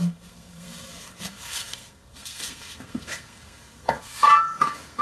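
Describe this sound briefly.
Metal engine parts and an aluminium sump being handled and set down on an engine block: scattered clinks and knocks.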